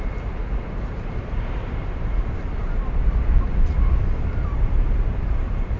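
City park ambience made up mostly of a low, uneven rumble, swelling around the middle.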